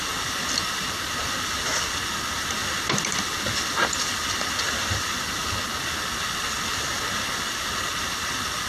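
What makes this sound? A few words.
fly tying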